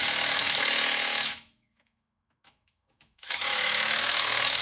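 Impact wrench hammering on a car's wheel bolts in two bursts, the first about a second and a half long, the second starting about three and a half seconds in.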